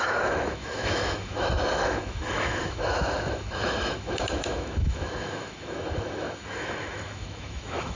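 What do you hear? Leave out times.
Bicycle riding along a leaf-strewn dirt trail: tyre noise over the ground, with sharp clicks and rattles from the bike in a few clusters and the rider's breathing.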